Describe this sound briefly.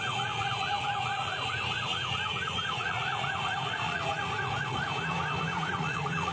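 Several escort sirens sounding at once.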